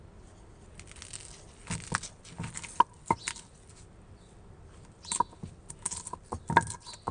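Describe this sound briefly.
A hand-held stone pounding and rubbing on a flat grinding slab (a sil-batta), crushing fresh mint leaves, a green chili and garlic cloves. Irregular sharp knocks of stone on stone, with softer crushing and scraping between them.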